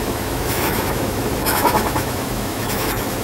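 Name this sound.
pen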